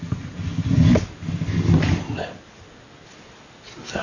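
Handling noise from a phone camera being moved and repositioned: low rubbing and rustling with a sharp click about a second in, dying away to quiet in the second half.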